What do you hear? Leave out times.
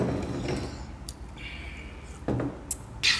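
Water being drunk from glasses, with soft swallowing and handling sounds and a few sharp knocks of glass.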